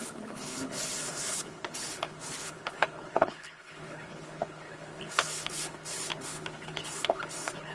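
The small DC motor from a Bosch 18V cordless drill handled and turned by hand on a disposable face mask: repeated bursts of rubbing and scraping, with a few sharp light clicks, over a faint steady hum.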